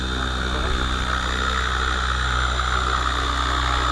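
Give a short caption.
Electric RC helicopter, an Align T-Rex 600 ESP driven by a Kontronik Pyro 600-09 motor, running steadily: an even drone of the spinning rotors with a thin high whine held on one pitch.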